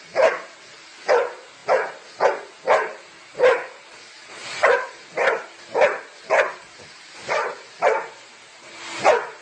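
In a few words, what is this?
dog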